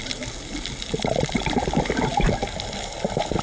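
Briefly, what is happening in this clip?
Scuba diver breathing through a regulator, heard underwater: a short hiss on each inhale.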